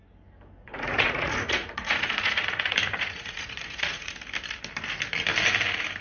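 Wooden dominoes toppling in a chain reaction: a rapid, continuous clatter of wooden blocks knocking into one another for about five and a half seconds, then a short last clatter near the end.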